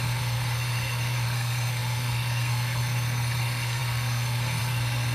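Steady machine hum with an even hiss over it: the simulated spindle and cutting sound of a CNC milling simulator while the end mill feeds down into the part.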